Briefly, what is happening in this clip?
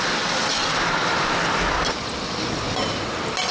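Small pieces of pappadam deep-frying in hot coconut oil, a steady sizzle, with a few light clicks of a perforated metal skimmer stirring them against the wok.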